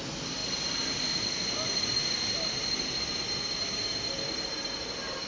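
Bombardier Talent 2 (class 442) electric multiple unit running over curved station track, with a steady high-pitched wheel squeal setting in about half a second in over the train's running noise.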